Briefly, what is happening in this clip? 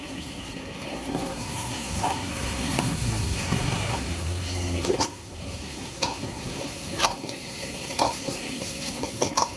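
Steel ladle stirring and scraping vegetables frying in oil in a steel wok: a steady sizzle with many sharp clinks of the ladle against the wok.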